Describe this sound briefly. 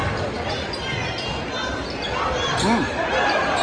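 Basketball bouncing on a hardwood gym court under the steady chatter and calls of a large crowd of spectators.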